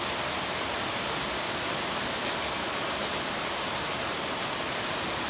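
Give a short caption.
Steady, even background hiss with no other sounds: the room and recording noise under a pause in speech.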